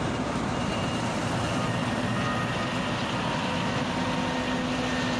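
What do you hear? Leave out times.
Combine harvesters and a tractor running at work, a steady heavy diesel drone with a high machine whine.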